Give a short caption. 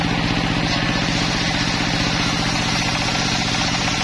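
Homemade circular sawmill running steadily, its large toothed blade driven by an engine and cutting timber fed along the table.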